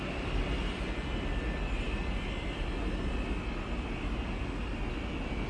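R62A subway train approaching through the tunnel: a steady rumble that grows louder about half a second in, with a faint high whine over it.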